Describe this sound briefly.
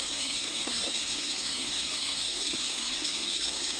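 Kebabs, tomatoes and red onion sizzling in oil in a frying pan: a steady crackle with scattered small pops.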